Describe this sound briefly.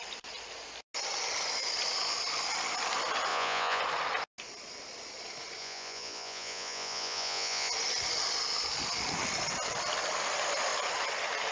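Live-steam model steam tram hissing steadily as it runs, hauling a rake of small wagons whose wheels clatter lightly on the track.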